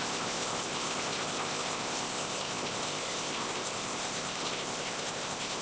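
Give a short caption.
Steady rain falling, an even hiss of many drops that neither builds nor eases.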